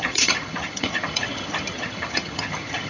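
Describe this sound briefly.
Balance-wheel escapement of a wound Emes clock movement ticking rapidly and faintly as it runs, with a few louder sharp clicks from the metal movement being handled.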